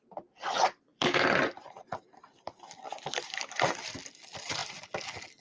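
Plastic shrink wrap being torn and crinkled off a cardboard trading-card hobby box: two sharp rips between a half and one and a half seconds in, then a long run of crackling and crinkling.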